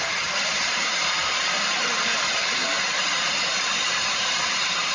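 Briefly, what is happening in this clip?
Hawthorn Leslie 0-6-0 saddle tank steam locomotive standing with steam hissing steadily from its boiler.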